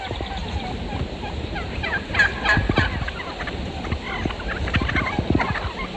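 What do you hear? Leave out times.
A flock of Merriam's wild turkeys calling, toms gobbling again and again, one rattling gobble after another.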